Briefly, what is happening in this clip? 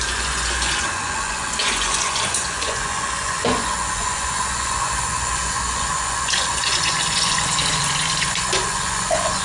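Liquid dye splashing and sloshing as it is poured through a strainer and swirled in a large steel pot, with scattered knocks and clinks.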